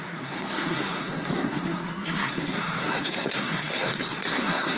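Pike thrashing in shallow water at the bank: a run of irregular sharp splashes and slaps starting about two seconds in, over a steady hiss.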